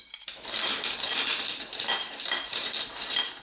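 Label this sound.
pebbles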